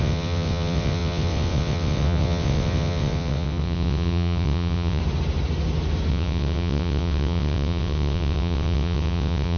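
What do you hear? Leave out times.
Helicopter cabin noise in flight: the steady drone of the rotor and engine with a strong low hum over a rushing haze.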